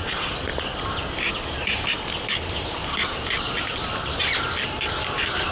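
Small knife blade scraping and cutting the spiny skin off a spiny gourd (kakrol) in short, irregular strokes, over a steady high insect chirring.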